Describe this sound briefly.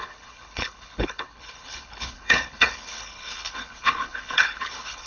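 Tin can of corn being cut open with a hand-held lever can opener: irregular sharp metallic clicks and crunches as the blade is worked around the lid.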